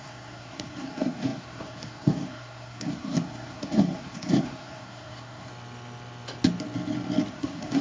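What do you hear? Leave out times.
Utility knife blade scraping along the edge of a metal wheel rim, shaving off excess rubber left from vulcanizing the tyre. It goes in quick repeated strokes with sharp clicks, broken by a few short pauses.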